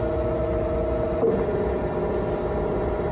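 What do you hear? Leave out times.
Servo motors on a Siemens Sinamics S120 drive running at a commanded 1,000 RPM.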